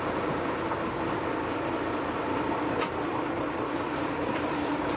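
Boat engine running steadily under way, with a low steady hum beneath a continuous rush of wind and water.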